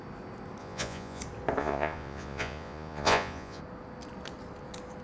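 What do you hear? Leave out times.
Hands working with masking tape and wood on a worktable.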